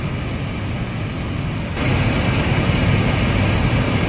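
Steady background noise in an airliner cockpit on the ground: a low hum with an even hiss of air and equipment. About two seconds in it steps up and becomes louder and brighter.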